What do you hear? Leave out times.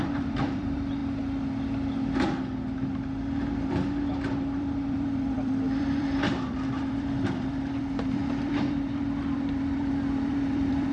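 Cat 320 excavator's diesel engine running under load with a steady drone, with scattered knocks and clatters as the bucket digs and dumps dirt and rocks into a dump truck's bed.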